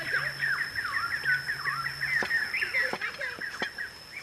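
Birds chirping in a quick, dense chatter of short falling calls that thins out near the end. Over it come a few sharp taps of a cleaver striking a wooden board as shallots are sliced, the first about halfway through.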